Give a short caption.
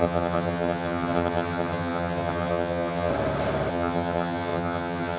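A boat engine running at a steady pitch: an even, unbroken drone with several constant humming tones over a noisy rumble.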